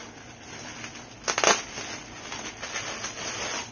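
Clear plastic packaging bag crinkling as a stack of folded T-shirts is pulled out of it, with a louder crackle about one and a half seconds in.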